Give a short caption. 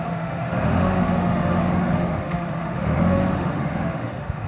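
JCB 3DX backhoe loader's diesel engine working as the front bucket pushes soil. Its note swells and eases several times as it takes load.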